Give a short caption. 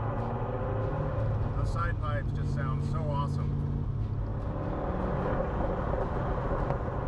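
The 1965 Corvette's 327 cubic-inch Chevy V8 running under way through its side exhaust.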